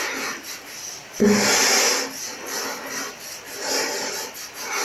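Wet cotton pad rubbing across the skin of the forehead and face in soft, repeated strokes, with a short, louder sound that starts suddenly about a second in.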